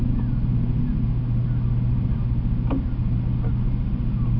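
Outdoor background: a steady low hum over even noise, with a few faint short chirps and one sharp click about three seconds in. No train is passing.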